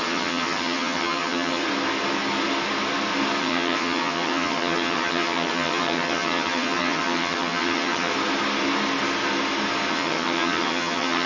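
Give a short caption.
Fiber laser engraver running: a steady fan whir with constant low hum tones and no change in pitch.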